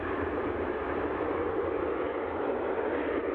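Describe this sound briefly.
Airbus A320 airliner's jet engines: a loud, steady, unbroken jet noise as the aircraft lands, with a low rumble beneath it.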